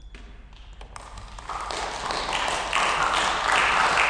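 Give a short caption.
The last held notes die away.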